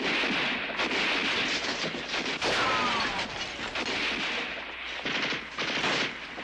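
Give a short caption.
Battle gunfire: rapid machine-gun bursts mixed with rifle shots, in long dense runs broken by brief lulls.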